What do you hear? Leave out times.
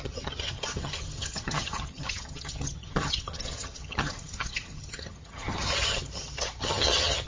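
Close-miked eating sounds: wet chewing and lip smacking, with fingers squishing through saucy biryani rice and tearing meat.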